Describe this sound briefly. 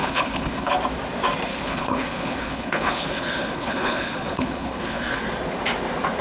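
Handling noise from small objects and a phone being shifted about, with scattered light clicks and knocks.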